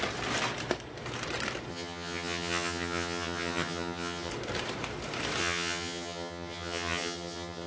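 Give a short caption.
Diced beef sizzling and crackling in a frying pan on high heat, with irregular pan and utensil clatter over a steady low background hum.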